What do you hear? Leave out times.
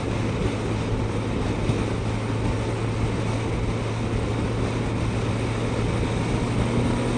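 Suzuki GSX-S1000GT's inline-four engine running steadily at cruise over wind rush.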